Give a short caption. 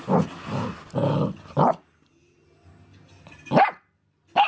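Bearded collie puppy growling and barking in play.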